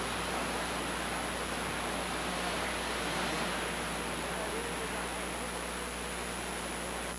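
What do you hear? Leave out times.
CB radio receiver hissing with static and band noise.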